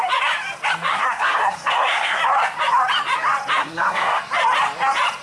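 Pack of hunting dogs barking and yelping without pause, several high voices overlapping in quick bursts.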